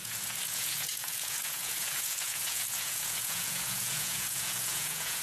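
Lachha paratha sizzling in ghee on a hot iron tawa: a steady frying hiss, with one light metal click about a second in.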